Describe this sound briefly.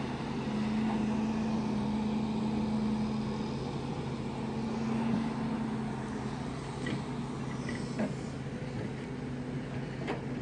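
Volvo crawler excavator's diesel engine running steadily under hydraulic load while digging mud, its note swelling and easing as the arm works.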